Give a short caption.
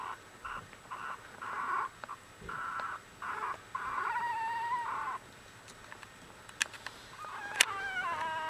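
A litter of week-old Australian Bulldog puppies squeaking and whimpering in a string of short, high calls.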